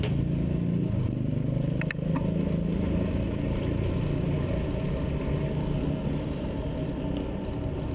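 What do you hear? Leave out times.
Steady rumble of wind and road noise picked up by a helmet-mounted GoPro on a moving bicycle, with a few sharp knocks and rattles scattered through it.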